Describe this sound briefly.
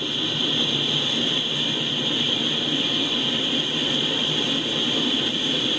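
Freight train cars rolling past: a steady rumble and hiss of steel wheels on the rails, with a strong high band of noise running all through.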